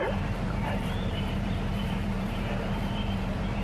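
Australian Shepherd puppy giving a short high yip just after the start, then a couple of fainter whines, over a steady low hum.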